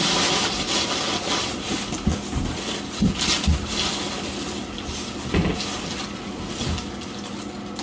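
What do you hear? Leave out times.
Rustling and a few soft knocks from someone moving about and handling things in a small room.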